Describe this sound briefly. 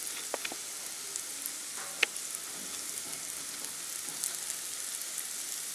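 Sliced onions, curry leaves and dried red chillies sizzling in oil in a non-stick kadai.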